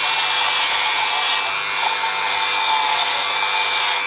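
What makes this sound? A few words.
power drill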